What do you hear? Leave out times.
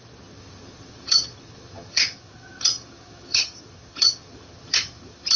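Zippo lighter's hinged lid flipped open and snapped shut again and again.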